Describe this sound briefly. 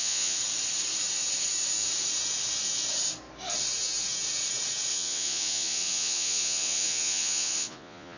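Electric tattoo machine running with a steady high buzz.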